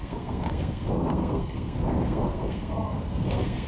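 Strong wind buffeting a GoPro's microphone, a steady low rumble that rises and falls.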